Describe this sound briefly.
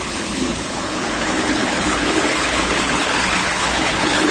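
Marx tinplate Army Supply Train running on three-rail tubular track: a steady metallic rumble and clatter of the train rolling.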